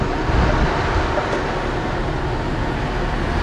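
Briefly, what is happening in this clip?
Heavy recovery truck's diesel engine running with road noise, heard from inside the cab while it tows a loaded dustcart: a steady low rumble.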